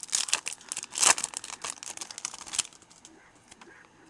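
Foil wrapper of a baseball card pack being torn open and crinkled by hand: a dense run of crackles with one loudest rip about a second in, dying away just before three seconds in.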